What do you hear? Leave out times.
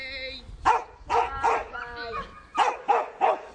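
A dog barking repeatedly in quick bursts of several barks, with short pauses between the bursts.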